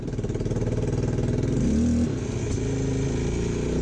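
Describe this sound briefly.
Linhai 300cc 2x4 ATV engine running at low speed.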